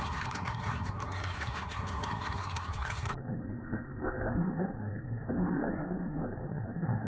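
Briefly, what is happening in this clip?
Two huskies splashing and wading through shallow standing floodwater.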